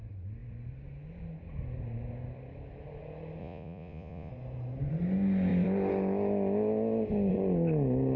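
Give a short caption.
Rally cars on a special stage accelerating hard through the gears, the engine note climbing and dropping at each upshift.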